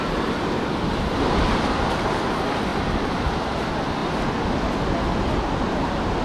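Ocean surf washing onto the beach in a steady rush that swells slightly about one and a half seconds in, with wind buffeting the microphone.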